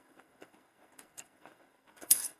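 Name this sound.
cutlery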